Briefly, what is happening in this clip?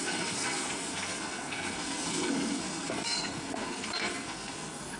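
Hunslet diesel shunting locomotive running steadily as it draws away along the siding over the pointwork, with a handful of sharp clicks and knocks from its wheels on the track.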